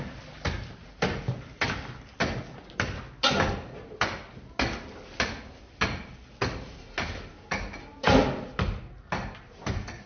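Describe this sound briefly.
Repeated sharp knocks of a hand tool striking a hard surface.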